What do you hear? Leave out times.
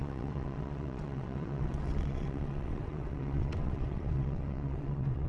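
Steady low rumble of a car's engine and tyres on the road, heard from inside the cabin.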